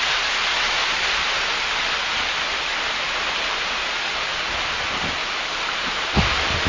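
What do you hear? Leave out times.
Small waterfall rushing steadily over rocks into a mountain stream, a constant even roar of water.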